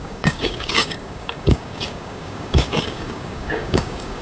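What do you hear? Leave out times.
Folding shovel chopping and scraping into the forest floor.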